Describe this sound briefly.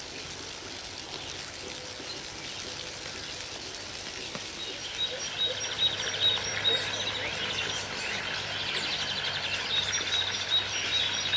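Small birds chirping and calling faintly over a high background hiss.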